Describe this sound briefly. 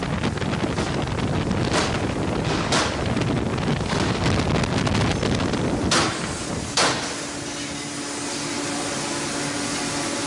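A 1-ton closed-die forging hammer striking hot steel in its dies with sharp, ringing blows at irregular intervals.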